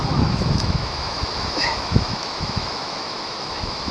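Wind buffeting the microphone and rustling through tree foliage, heaviest in the first second. A few light knocks follow as hands and feet meet branches during a tree climb.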